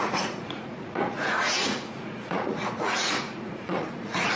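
Small wooden smoothing plane of maple and ipe, with a PM-V11 steel blade, taking shavings off a board of very hard ipe. Four strokes about a second and a half apart, each starting with a sharp click and running on as a rasping swish.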